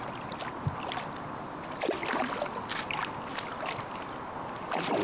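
A hooked carp splashing at the surface close in at the landing net, with a sharp, loud splash about two seconds in, scattered smaller splashes after it, and a flurry of splashing near the end.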